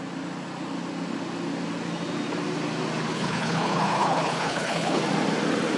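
Engine noise of something passing by, a steady hum under a wash of noise that swells to its loudest about three and a half to four and a half seconds in and then eases a little.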